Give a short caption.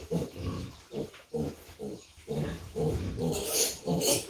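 Piglets grunting in short, quickly repeated calls, one of them caught and held up by a hind leg.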